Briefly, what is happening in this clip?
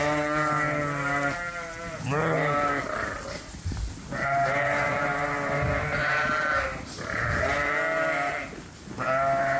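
A flock of sheep, ewes and lambs, bleating over and over at feeding time, many calls overlapping, each with a quavering, wavering pitch.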